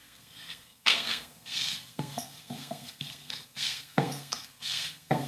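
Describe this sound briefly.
A hand patting and pressing jowar roti dough flat on a floured wooden board.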